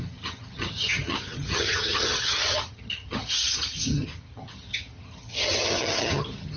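People slurping thin wheat noodles (janchi guksu) from their bowls: three long, hissing slurps with softer eating noises between. A low thump sounds right at the start.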